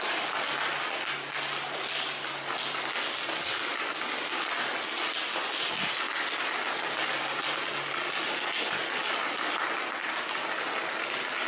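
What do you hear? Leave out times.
Bicycle tyres rolling over a gravel trail, a steady crunching hiss full of small ticks and crackles from the stones and the rattling bike.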